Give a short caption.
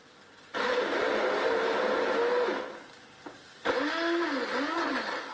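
Electric blender (mixer-grinder) grinding tomatoes with water in repeated short pulses, about seven.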